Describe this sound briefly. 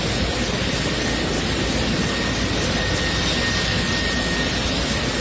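Military helicopter running on the ground: a steady engine and rotor roar with a faint high whine, unbroken throughout.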